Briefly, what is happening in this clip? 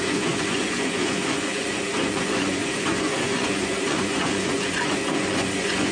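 Front-loading washing machine on its wash cycle: the drum motor hums steadily and the wet laundry sloshes and tumbles in the water.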